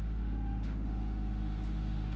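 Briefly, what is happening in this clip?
A motor vehicle's engine running steadily at idle, a constant low hum.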